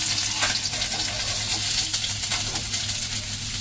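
Fish sizzling in hot mustard oil in a kadai, a steady hiss, with a couple of short clicks of a metal spatula against the pan as the fried fish are lifted out.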